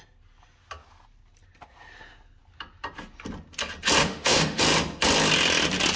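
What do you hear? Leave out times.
Socket ratchet clicking in fast runs as 17 mm suspension bolts are backed off.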